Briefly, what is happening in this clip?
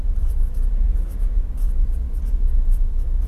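Felt-tip marker writing on paper: many short pen strokes one after another, over a steady low hum.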